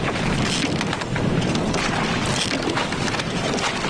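Rowing boat under way: oars knocking and clicking in their oarlocks stroke after stroke, over a steady rush of water and wind.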